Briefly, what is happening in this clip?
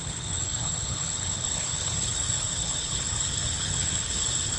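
Steady insect chorus: a continuous high-pitched whine with a fainter buzz below it, unchanging throughout, over a low steady rumble.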